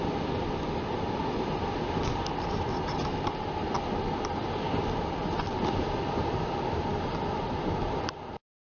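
Steady road and wind noise of a moving car heard from inside the cabin, with a few faint clicks about halfway through; it cuts off suddenly near the end.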